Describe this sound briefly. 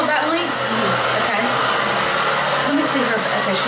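A hair dryer running steadily.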